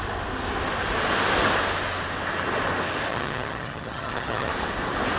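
Sea waves washing up a sand beach, the surf swelling about one and a half seconds in and again, louder, near the end, with wind buffeting the microphone.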